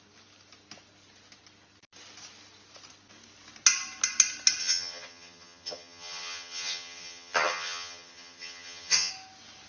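A metal mesh strainer clinking against a steel pot while a spatula scrapes milk curds in it, draining off the whey. Faint at first, then a quick run of clinks about halfway through, followed by a few scrapes and single clinks near the end.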